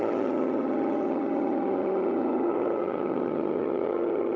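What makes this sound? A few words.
warning siren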